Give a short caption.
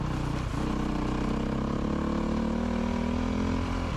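KTM motorcycle engine running while the bike is ridden, its pitch dropping and climbing again and again with throttle and gear changes.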